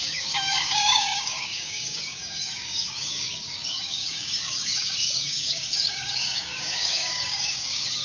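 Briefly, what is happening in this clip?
Chorus of many caged songbirds singing and twittering at once: a dense, high, continuous chatter. A few louder whistled calls, gliding up and down in pitch, stand out now and then.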